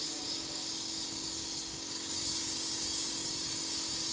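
Dental drill running steadily against the upper front teeth with its water spray, a continuous high hiss over a steady low hum, as teeth are ground down for porcelain crowns.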